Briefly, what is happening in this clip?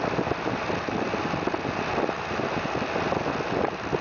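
Suzuki Burgman 650 maxi-scooter under way: its engine running steadily beneath loud wind and road noise.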